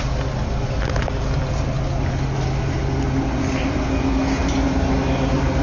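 Loaded utility cart of snack crates rolling over carpet: a low steady rumble, with a couple of sharp clicks about a second in.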